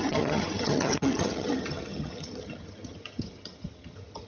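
N gauge model trains running on the layout: a steady running noise that fades away over the first couple of seconds. A few sharp clicks come in the first second and a half, the loudest about a second in.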